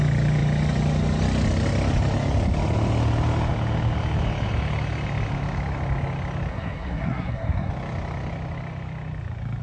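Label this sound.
ATV engine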